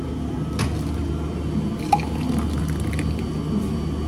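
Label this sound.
kitchenware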